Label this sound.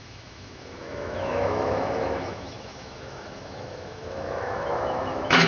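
compound bow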